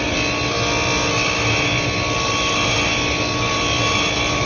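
DeWalt DW758 bench grinder's abrasive wheel grinding the side angle onto a square steel lathe tool bit: a steady, high, hissing grind over the hum of the running motor. The grinding drops away near the end as the bit comes off the wheel, leaving the motor running.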